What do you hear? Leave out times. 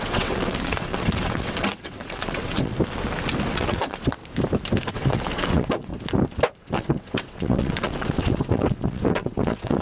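Rain and gusty wind in a thunderstorm, with frequent sharp taps of drops striking the microphone.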